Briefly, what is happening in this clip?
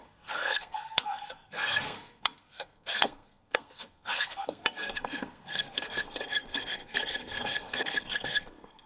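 Small block plane shaving wood by hand, in fast runs of short rasping strokes with brief pauses between runs.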